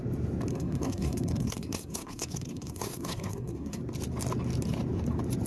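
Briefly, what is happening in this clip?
Cellophane wrapping crinkling and tearing as it is picked off a cardboard box, in many irregular crackles, over the steady low hum of a car's running engine and air conditioner inside the cabin.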